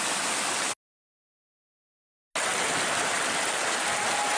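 Steady rushing noise of flowing river water, cutting out to dead silence for about a second and a half a little over half a second in, then resuming.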